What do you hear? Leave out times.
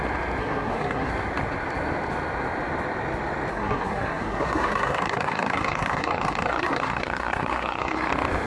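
Riding noise of a motorcycle in traffic, picked up by a handlebar-mounted camera: steady engine, wind and road noise.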